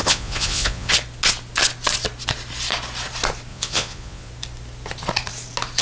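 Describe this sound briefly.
A deck of tarot cards being shuffled by hand.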